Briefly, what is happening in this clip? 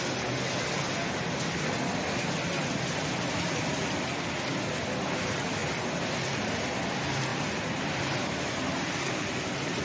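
Corrugated-box printer slotter with its automatic sheet feeder running.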